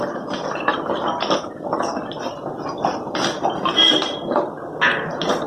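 Dry wooden sticks and offcuts clattering and knocking together as handfuls are gathered and pushed into a wood-fired stove's firebox, a string of irregular clacks.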